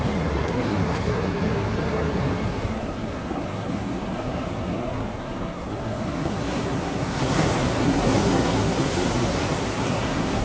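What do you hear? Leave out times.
Ocean surf: waves breaking and washing with wind noise, surging louder several times.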